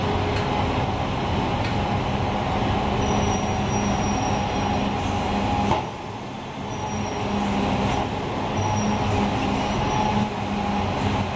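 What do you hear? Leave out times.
Packer garbage truck running with its diesel engine and packer hydraulics working steadily under a whine.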